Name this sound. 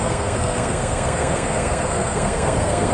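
insects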